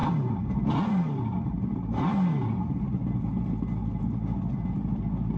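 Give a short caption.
2004 Yamaha WaveRunner FXHO's four-cylinder four-stroke engine idling.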